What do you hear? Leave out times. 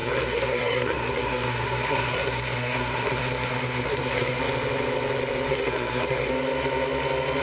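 MikroKopter L4ME multirotor's electric motors and propellers humming steadily, heard from the GoPro mounted on it.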